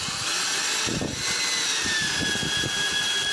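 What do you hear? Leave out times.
Cordless drill driving a stainless steel screw through a metal hanger strap into the GRP centreboard box. A short spin, a brief stop.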